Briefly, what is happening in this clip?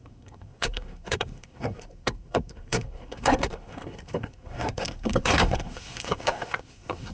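Irregular clicks, taps and clinks of a Phillips screwdriver and small hand tools working screws out of a car's plastic dashboard trim, with a few louder knocks.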